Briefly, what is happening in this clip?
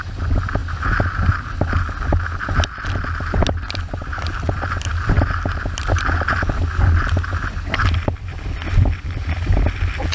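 Windsurf board planing fast over chop: water rushing and spraying along the hull with constant irregular slaps, under heavy wind buffeting on the board-mounted camera's microphone.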